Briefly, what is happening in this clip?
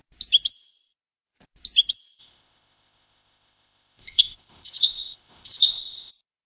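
European goldfinch singing.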